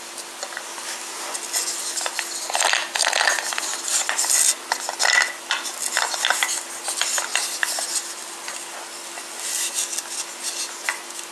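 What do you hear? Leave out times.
Handling noise from a wooden pull-along toy train engine.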